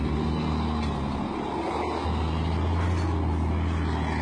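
Heavy diesel truck engines running hard under load as one truck tows another out of soft sand. A steady low drone deepens and grows louder about two seconds in, as the pull takes hold.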